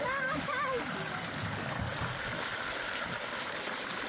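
A high voice speaking briefly at the start, then a steady wash of running water with a few soft low thumps.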